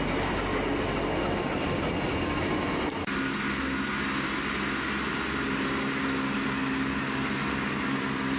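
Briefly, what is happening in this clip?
A Great Western Railway Class 800 Intercity Express train running past a platform: wheel and running noise with several thin, squealing tones.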